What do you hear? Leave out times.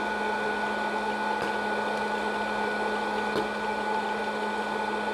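Hot-air popcorn popper's fan motor running with a steady whir and hum, with a few sharp ticks and some low thumps.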